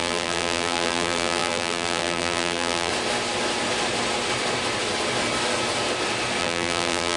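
Reliant 6x48-inch belt sander and a shop vacuum running together at a steady pitch while a fretboard in a radius jig is rocked across the 80-grit belt. Both stop near the end.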